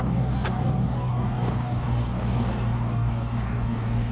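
Motorboat engine running steadily at low speed while the boat moves through the water. Two brief clicks come near the start.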